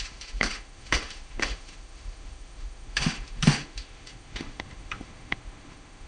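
A few irregular crunching footsteps and shuffles in fresh, deep snow, with two heavier crunches about halfway through.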